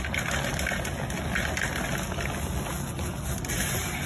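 Hands crushing and squeezing soft, powdery gym chalk: a steady soft crunching rub with a few crisp crackles in the first half.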